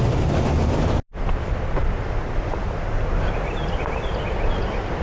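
Water rushing over a low dam spillway, cut off abruptly about a second in; then a quieter, steady rush of flowing creek water, with a few short high bird chirps and a few light knocks.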